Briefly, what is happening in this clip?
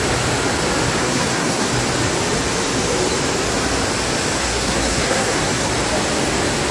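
Jets of an indoor fountain splashing into their pool.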